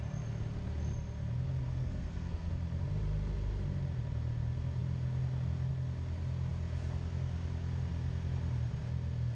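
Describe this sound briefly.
Suzuki GSX-R750's inline-four engine running steadily at low engine speed as the bike rolls slowly along.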